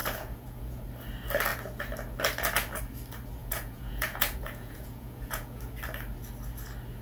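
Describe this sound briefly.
A cat batting at a three-tier plastic ball-track cat toy: the balls click and rattle against the plastic tracks in irregular taps and short clusters, some knocks sharper than others.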